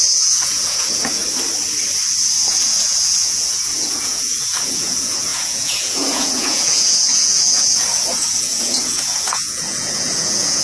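Insects keep up a steady high-pitched chirring drone that swells twice. Two sharp clicks come late on.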